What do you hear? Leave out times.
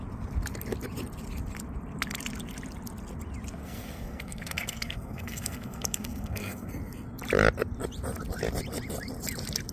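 Swans and cygnets dabbling for food in shallow water, their bills splashing and slurping at the surface in a run of small wet clicks.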